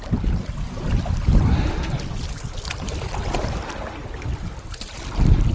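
Wind buffeting the microphone: a gusty low rumble that swells and fades, with a few light clicks over it.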